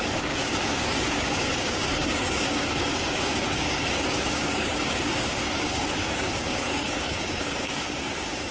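Steady rushing of a small waterfall splashing into a pool, slowly fading.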